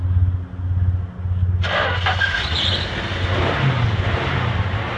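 1982 Dodge Ram 150 pickup's slant-six engine running, with a low pulsing hum at first and a louder burst of noise about two seconds in.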